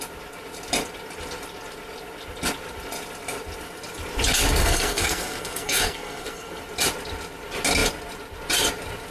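Kettle-style popcorn machine heating up, its stirring rod turning the kernels in the steel kettle, with scattered metallic clinks and knocks over a faint hum. The loudest cluster comes about four and a half seconds in.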